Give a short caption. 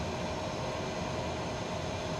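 Aero L-29 Delfín's single turbojet engine and rushing airflow heard from inside the cockpit in cruise: a loud, steady roar with a constant whine, unchanging in pitch and level.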